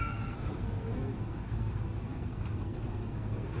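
A police siren's last steady tones stop about half a second in, leaving a low, steady rumble of vehicles.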